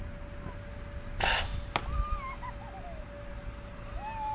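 Wind rumbling on the microphone, with a steady faint hum, a short hiss about one and a half seconds in, and distant voices calling out in drawn-out rising and falling cries near the end.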